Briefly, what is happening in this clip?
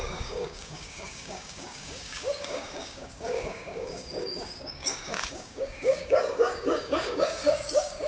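Tibetan mastiffs barking: a few single barks.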